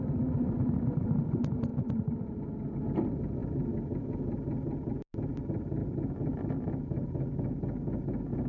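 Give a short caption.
Small motor boat's engine running steadily, a dense low chugging.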